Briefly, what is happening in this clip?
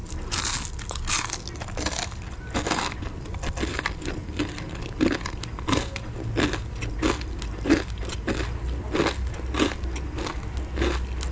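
Close-miked chewing of a crisp, flaky chicken-meat pastry.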